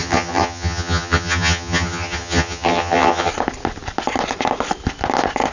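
Close-miked handling noise: hands moving and tapping objects, giving a dense run of small crackling clicks and scratches, loudest about five seconds in.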